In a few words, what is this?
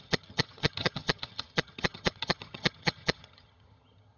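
paintball marker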